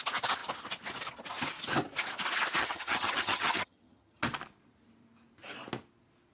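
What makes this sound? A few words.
plastic packet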